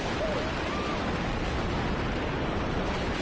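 Wind noise on the microphone over the steady rumble of the Lightning Racer wooden coaster's train running at speed on its wooden track.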